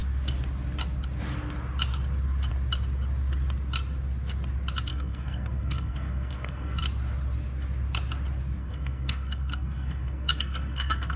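An open-ended spanner clicking on double-locked nuts as an exhaust manifold stud is wound into a cylinder head: irregular small, sharp metal clicks, now and then in quick clusters, over a low steady hum.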